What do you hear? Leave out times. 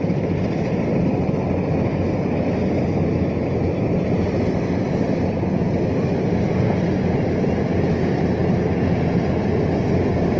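Kubota DC-105X combine harvester's diesel engine and threshing gear running steadily while it cuts rice, a continuous mechanical drone that grows slowly louder as the machine comes closer.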